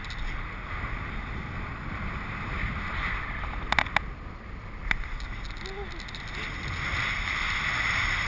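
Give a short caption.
Airflow rushing over the microphone of a handheld camera in paraglider flight.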